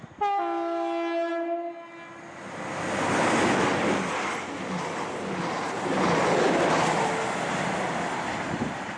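East Midlands Railway Class 222 Meridian diesel multiple unit sounds its horn for about a second and a half. It then runs through the platform at speed, a loud rush of engines and wheels that swells twice, around three and a half and six and a half seconds in, before fading near the end.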